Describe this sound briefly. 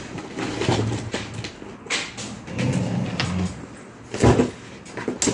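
Cosmetics being handled and packed into a zippered fabric makeup pouch: rustling with scattered clicks and knocks.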